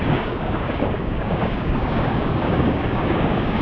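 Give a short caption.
Surf washing onto a beach, a steady rush of waves with wind buffeting the microphone.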